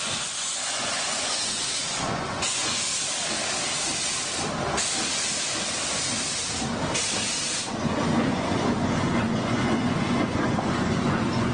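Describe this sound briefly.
Steam hissing hard from the Manchester Ship Canal tank locomotive No. 67, with its cylinder drain cocks open.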